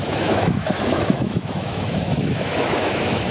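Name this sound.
wind and waves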